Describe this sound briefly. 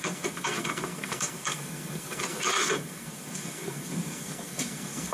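Scattered clicks, taps and knocks of hands working the plastic ceiling grille of a Coleman Mach rooftop air conditioner loose and handling it, with rustling between the strokes.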